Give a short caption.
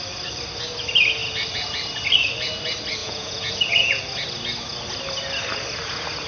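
Outdoor ambience: small birds chirping, short high notes repeating irregularly, over a steady high-pitched insect drone.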